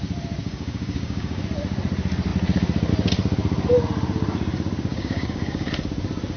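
A small engine running steadily, with a fast, even pulse, swelling a little in the middle. A couple of light clicks come from plastic toy trucks being handled.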